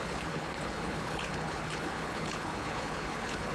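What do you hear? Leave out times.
Eating rice and fish curry by hand: small wet clicks and squishes of fingers mixing rice on a glass plate, and chewing, over a steady low hum.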